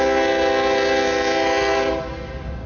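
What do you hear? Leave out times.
BNSF diesel locomotives sounding their multi-note horn in three blasts for the crossing.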